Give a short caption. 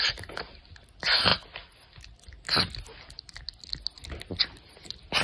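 French bulldog puppy chewing and biting on a toy zebra, with several louder bouts of crunching among small clicks of teeth on the toy.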